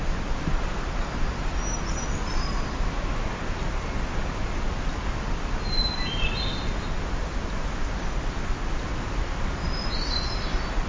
Soundscapes > Nature
Hermit Thrush as heard from inside tent at Silver Salmon Creek, Lake Clark National Park, Alaska
Bird, Alaska, Thrush